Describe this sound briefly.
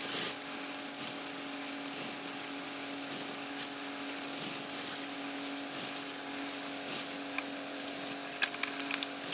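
Kärcher K5 pressure washer running steadily with a humming pump motor, while water sprays with a hiss inside a rotary patio surface-cleaner attachment pushed over stone paving slabs.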